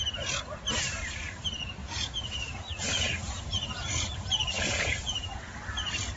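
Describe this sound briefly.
Quail calling.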